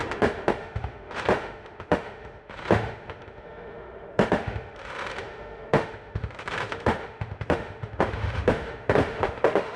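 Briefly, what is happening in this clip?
Aerial fireworks going off in quick succession.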